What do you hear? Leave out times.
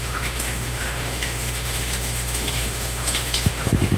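Garden hose spray wand sprinkling water onto plants in a raised bed: a faint, steady hiss and patter of falling water.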